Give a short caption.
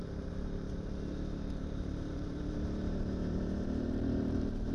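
Motorcycle engine running under way, with heavy wind and road rumble on the action-cam microphone.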